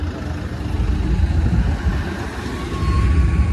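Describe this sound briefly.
Highway traffic heard from a moving vehicle: a steady low rumble of road and wind noise on the microphone as heavy goods trucks pass close by.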